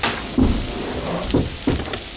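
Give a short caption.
A string of short knocks and clatters: a wooden pantry drawer pulled open and jars and packets knocked about while rummaging for a spice jar.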